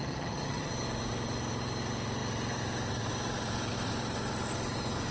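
BAE Hawk jet trainer's turbofan engine running as the jet taxis, a steady whine of high thin tones over a low rumble.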